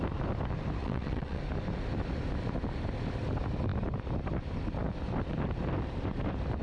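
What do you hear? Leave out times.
Motorcycle riding at steady speed: heavy wind rushing over the microphone, with the bike's engine and road noise running underneath.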